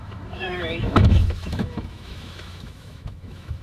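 A short voice sound, then a dull low thump about a second in, followed by light rustling and small clicks inside a car cabin.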